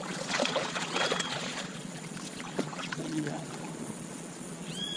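Water splashing at a pond's surface as a hooked traíra thrashes on a hand-rod line, a flurry of splashes in the first second or two, then quieter water movement. A short high chirp near the end.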